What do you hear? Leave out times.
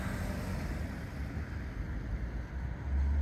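Road traffic: cars passing on a street, swelling louder and fading away a few times, with wind buffeting the microphone.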